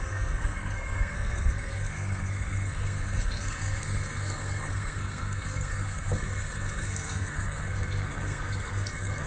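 Carbonated cola fizzing in a glass over ice, a fine crackle of popping bubbles, over a steady low hum.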